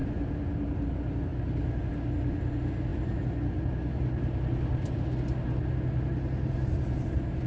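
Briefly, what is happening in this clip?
Diesel truck engine running under way, heard from inside the cab as a steady low drone.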